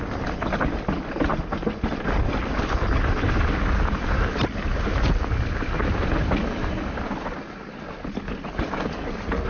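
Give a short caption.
Mountain bike clattering down a rocky technical trail, its tyres and frame rattling over stones, with a heavy low rumble and frequent sharp knocks.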